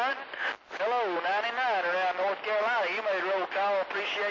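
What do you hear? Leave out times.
CB radio receiver on AM.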